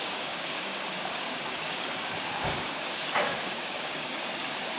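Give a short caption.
Steady splashing hiss of a pond's fountain aerator spraying water.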